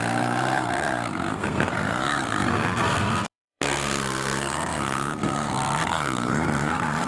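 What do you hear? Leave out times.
Trail motorcycle engines revving hard, their pitch climbing and falling as the bikes labour up a steep hill climb. The sound comes as several clips cut together, with brief sudden silences between them.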